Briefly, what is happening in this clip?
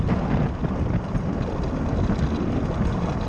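Wind buffeting the microphone of a cart speeding down a loose gravel road, with the steady crunch and scattered rattling clicks of its tyres on the stones.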